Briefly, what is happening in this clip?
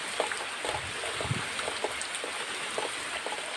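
Hand-milking a cow.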